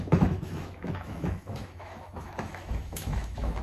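Footsteps and knocks of a person walking back into a room, starting with one sharp knock, followed by irregular softer steps and shuffles, and a low rumble building near the end.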